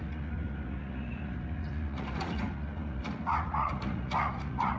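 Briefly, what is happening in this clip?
Garbage truck's diesel engine running at a low rumble as it pulls up and waits, with scattered mechanical clicks and knocks.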